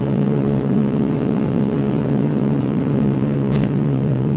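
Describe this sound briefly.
Car engine holding a steady drone at cruising speed, with road noise, heard from inside the cabin.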